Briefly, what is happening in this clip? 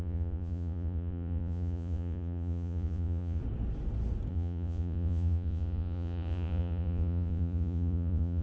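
Car driving along a city road, heard from inside the cabin: a steady low rumble of tyres and engine.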